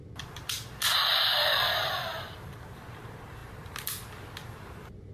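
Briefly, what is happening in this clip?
Plastic clicks and snaps as a DX Dire Wolf Zetsumerise Key toy is fitted together and flipped open.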